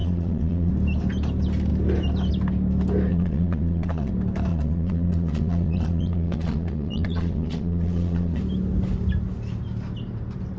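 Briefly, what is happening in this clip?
Chickens clucking softly.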